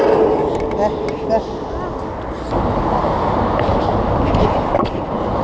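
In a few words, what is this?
scooter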